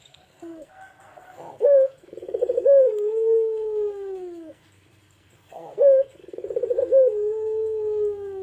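Pelung-type ringneck (barbary) dove cooing twice. Each call is a short sharp note, then a rolling burr, then a long drawn-out coo that slowly falls in pitch.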